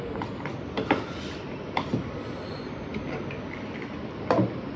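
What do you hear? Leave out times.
A handful of sharp clicks and taps as spoons and crisp puri shells are handled over stainless steel bowls while the puris are filled.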